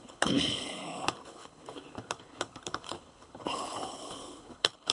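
Plastic laptop battery pack being handled and set against the Gateway MT6460 laptop's battery bay: scattered light plastic clicks and taps, with two stretches of rustling about half a second in and near four seconds in.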